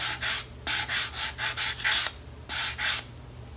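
Sanding block rubbed in short back-and-forth strokes, about three a second, over the underside of a balsa wood glider wing to flat-sand it, with a couple of brief pauses.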